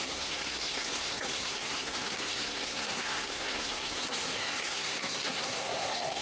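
Chicken pieces sizzling and bubbling in a kadai in the water they have released, with a steady hiss and fine crackling. In the middle a spatula stirs the pieces around, adding a few scrapes and clicks.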